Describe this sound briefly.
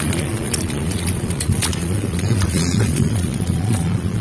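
Wood fire crackling under an aluminium pan, with scattered sharp clicks over a low steady rumble, as a metal ladle scoops and pours coconut milk over fish heads in the pan.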